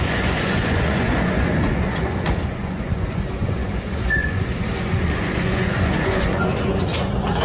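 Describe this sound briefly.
Heavy traffic on an unpaved, dusty road: a bus and other vehicles rumbling with engine and tyre noise on the dirt and gravel.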